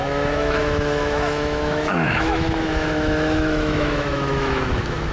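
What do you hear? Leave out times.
Snowmobile engine running at steady revs, its pitch drifting slightly up and down.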